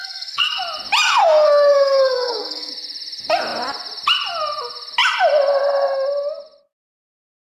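A dog howling in a string of about five short howls, each sliding down in pitch, over a steady high tone; it all cuts off about seven seconds in.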